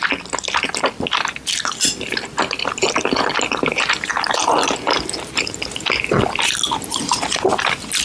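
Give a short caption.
Close-miked eating of noodles.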